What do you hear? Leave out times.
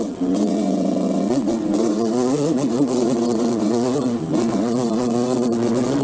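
Yamaha YZ125 two-stroke single-cylinder dirt bike engine under way, its revs rising and falling again and again with the throttle.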